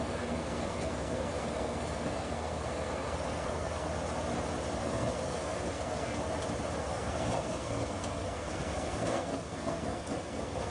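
Vishwakarma threshing machine running steadily while plant stalks are fed into its hopper: a continuous loud mechanical drone. A couple of brief louder knocks come about two-thirds of the way through.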